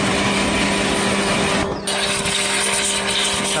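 Kawasaki HPW 220 electric pressure washer running, its pump motor humming steadily under the hiss of the high-pressure jet striking a motorcycle's rear wheel and frame. The spray breaks off for a moment about halfway through, then starts again.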